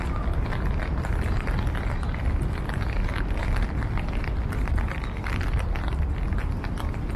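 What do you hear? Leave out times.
Outdoor city street ambience on a rainy day: a steady low hum with many small, irregular taps and clicks over it.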